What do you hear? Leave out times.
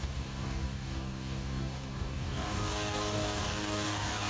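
Motorboat engine running steadily under way, with rushing water and wind.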